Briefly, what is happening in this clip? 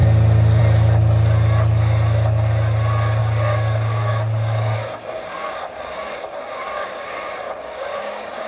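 A band's final low chord from amplified instruments held and slowly fading.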